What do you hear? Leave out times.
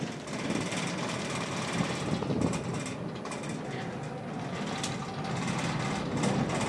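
Steady rumble and rattle inside a cable car gondola cabin travelling along its cable, with occasional sharp clicks and knocks.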